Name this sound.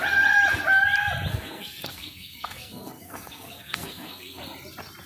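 rooster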